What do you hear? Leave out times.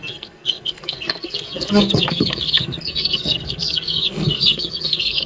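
A brood of Aseel chicks, about ten to twelve days old, peeping without pause: a dense chorus of many overlapping high, quick, falling cheeps.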